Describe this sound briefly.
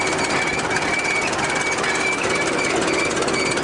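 Old Volvo crawler bulldozer's diesel engine running with a steady, rapid rattle while the machine crawls along in first gear. A steady high whine runs through it.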